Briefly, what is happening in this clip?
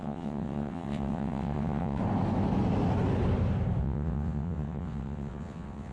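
A car passing on the road.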